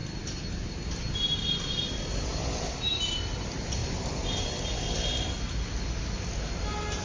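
Urban street traffic with a steady low rumble. Short high-pitched chirps come several times in the middle, and a short horn-like tone sounds near the end.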